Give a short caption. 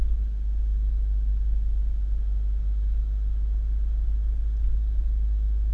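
A car driving: a steady low road rumble.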